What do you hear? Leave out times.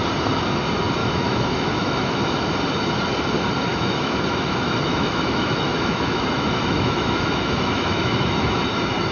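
Freight train of rail tank wagons rolling past, a steady noise of wheels on rail joints and track.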